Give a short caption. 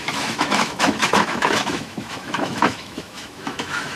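Sheet of paper rustling and crinkling as it is pressed and creased against a van's wheel arch to make a panel template, with irregular crackles and small taps.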